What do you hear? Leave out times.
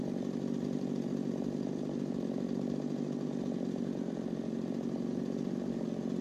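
Chainsaw running steadily at a distance, with a few sharp ticks now and then.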